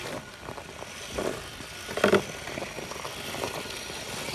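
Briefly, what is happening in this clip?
Electric 8x8 RC crawler truck driving over dry twigs and leaf litter, its motor whining faintly, with its tyres crackling over debris.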